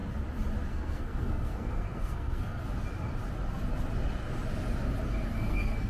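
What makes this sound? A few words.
vehicle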